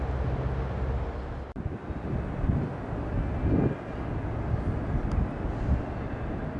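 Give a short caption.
Outdoor ambience dominated by wind buffeting the camera microphone, a loud uneven low rumble with gusts. It breaks off abruptly a few times.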